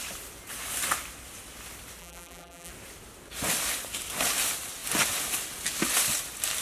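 Dry leaf litter and brittle plant debris crunching and rustling in uneven bursts, with crackly snaps. The sound is heaviest over the second half.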